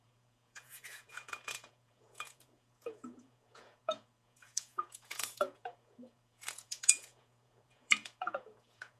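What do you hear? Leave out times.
Water sloshing and glugging inside a clear skull-shaped container as it is handled and tipped, in short irregular splashes and gulps with light clinks against its wall.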